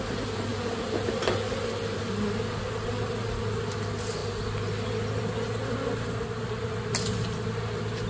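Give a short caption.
Honeybees buzzing steadily around an open, heavily populated hive.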